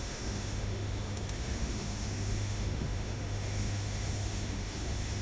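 Steady low electrical hum with an even hiss, the constant background noise of the recording setup, with a couple of faint clicks about one and a half seconds in.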